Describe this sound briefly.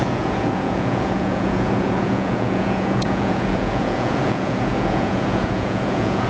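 R142-family subway train running past on elevated track: a steady rumble of wheels on rails with a steady low hum underneath.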